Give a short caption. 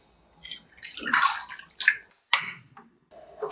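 Close-up cooking sounds in a white ceramic saucepan: short knocks and taps as butter and utensils meet the pan, a brief splash of milk going in, and a silicone spatula working flour in the pan.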